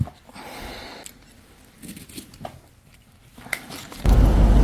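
A fabric duffel gym bag being picked up and handled: quiet rustling of straps and fabric with a light thump just after the start. Near the end the sound cuts abruptly to a loud, steady low rumble.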